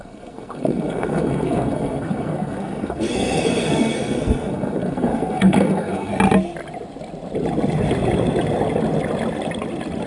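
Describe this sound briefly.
Scuba diver's regulator heard through an underwater camera housing: a hiss on each inhale and a long bubbling rush on each exhale. Several sharp clicks and knocks come in between.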